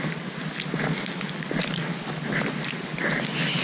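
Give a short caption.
Footsteps crunching on a gravel path, an irregular series of short crunches and clicks.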